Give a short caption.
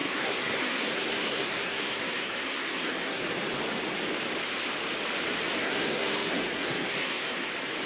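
Soft, small sea waves washing up onto a sandy beach.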